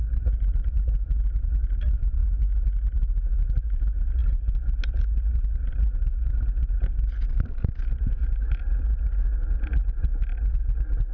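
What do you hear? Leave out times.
Wind rumble buffeting a bike-mounted camera microphone, mixed with the rattle and scattered knocks and clicks of a mountain bike rolling fast over a rough dirt trail.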